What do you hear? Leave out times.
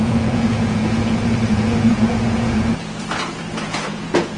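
Steady low hum of kitchen equipment running.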